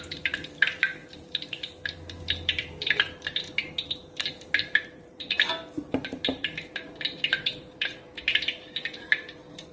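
Curry leaves frying in hot oil in an iron wok, crackling with a dense run of small, irregular pops, over a faint steady hum.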